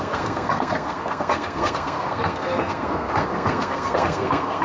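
Narrow-gauge steam train running, heard from the carriage just behind the locomotive: a steady running rumble with irregular clicks and clanks from the wheels over the track.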